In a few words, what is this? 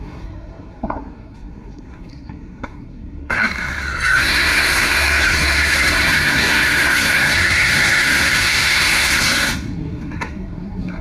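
circular saw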